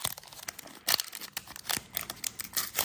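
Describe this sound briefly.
Foil wrapper of a Pokémon card booster pack crinkling and tearing as it is ripped open by hand, in irregular crackly bursts.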